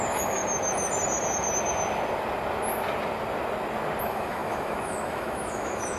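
Steady outdoor rushing background noise, with birds giving thin, high chirps that slide down in pitch, several times; all of it fades out near the end.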